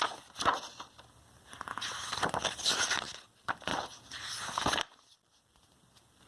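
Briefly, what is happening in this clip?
A hardcover picture book being opened and its pages turned by hand: irregular paper rustling and crinkling with a few sharp clicks and scrapes.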